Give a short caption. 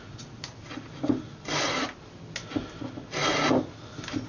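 Wooden guitar neck heel being pushed into and worked in the body's neck pocket during a dry test fit: irregular short wood-on-wood rubs and scrapes with a few sharp knocks.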